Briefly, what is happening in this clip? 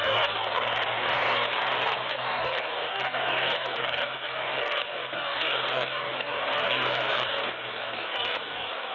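Pulling tractor's diesel engine running hard at full load as it drags a weight-transfer sled down the track, loud and steady.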